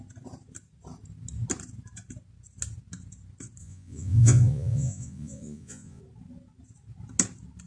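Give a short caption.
Light, scattered clicks and taps of a soldering iron tip working against a TV's T-CON circuit board while a small surface-mount capacitor is desoldered.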